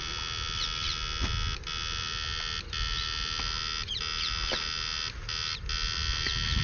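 Backpack battery-powered electric fishing unit giving a steady high-pitched buzz while it sends current into the water, breaking off briefly about five times and stopping near the end.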